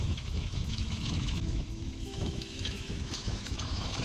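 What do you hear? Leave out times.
Wind buffeting the microphone with the clatter and rattle of a mountain bike riding over a rough, rooty forest trail.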